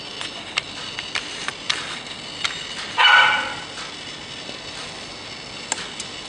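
A dog barks once, loud and short, about three seconds in, over a low background with faint scattered clicks.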